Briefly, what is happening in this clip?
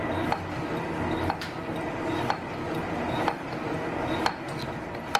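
Metal shaper cutting the side of a steel block.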